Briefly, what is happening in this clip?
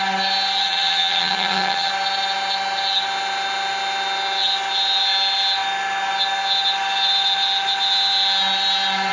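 Small electric router running at speed, its fine bit cutting a groove into a pine board: a steady high whine, with a lower hum that comes and goes.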